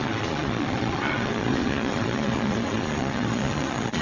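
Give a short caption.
Steady indoor background hum of an airport lounge.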